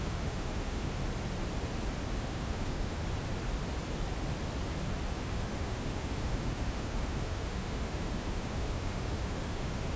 NOISE-PINK-10VU
10dBVUfs, Noise, Pink